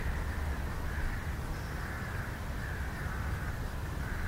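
Birds calling over and over, with a steady low rumble underneath.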